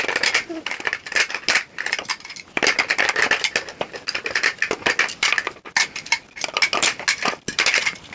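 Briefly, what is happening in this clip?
Small plastic puzzle pieces of a Smart Games Little Red Riding Hood set being handled, rattled and clicked onto a plastic pegged board.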